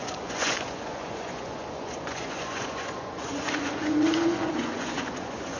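Footsteps crunching on dry leaf litter near the start, then a few fainter rustles, over a faint steady outdoor background. A faint low call in the second half.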